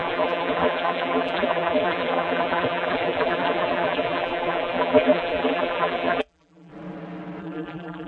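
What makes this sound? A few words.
noise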